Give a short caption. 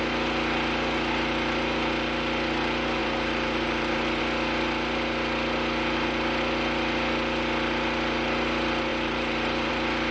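Pressure washer's engine running steadily at one constant speed, with the hiss of water spraying from a rotary surface cleaner working over concrete.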